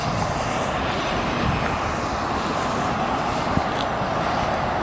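Steady outdoor background noise: an even rumble and hiss with no distinct events, and one small click a little before the end.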